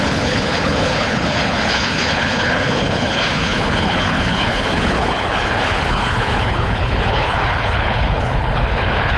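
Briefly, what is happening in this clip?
Airbus A330 twin jet engines running at high power as the airliner rolls fast down a wet runway.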